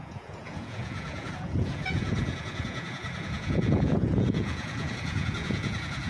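Muddy floodwater rushing down a channel and spilling over a low weir, a steady rushing noise that grows louder about halfway through.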